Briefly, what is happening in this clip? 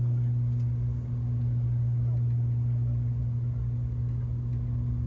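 Propeller and engine drone of an ATR 72-600 twin turboprop, heard from inside the cabin.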